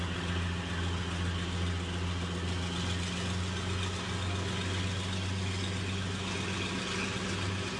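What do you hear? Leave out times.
Mainline diesel locomotive's engine running steadily as it pulls slowly away from the platform with a train of coaches.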